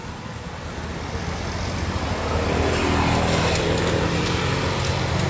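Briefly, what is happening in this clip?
A motor engine running steadily under a murmur of voices.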